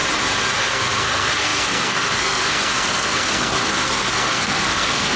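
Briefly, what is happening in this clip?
Vertical packing machine and multihead weigher line running: a steady, loud mechanical noise dominated by hiss, with a faint hum underneath.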